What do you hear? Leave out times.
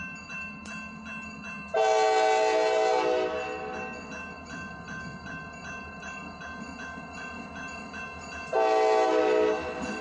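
CSX diesel locomotive's air horn blowing for a road crossing.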